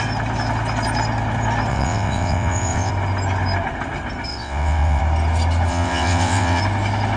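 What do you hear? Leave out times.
Heavy diesel earthmoving machine working hard.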